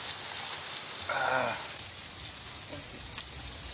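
Pork belly and onions sizzling on a small camping grill: a steady crackling hiss. A short vocal sound with a falling pitch comes through about one and a half seconds in.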